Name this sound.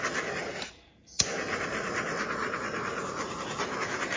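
torch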